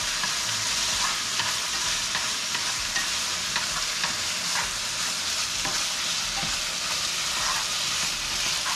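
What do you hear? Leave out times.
Chicken pieces sizzling steadily in hot oil in a frying pan over high heat as they are stir-fried, with a few sharp clicks of a utensil against the pan.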